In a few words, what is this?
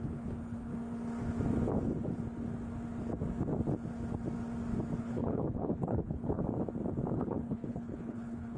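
wind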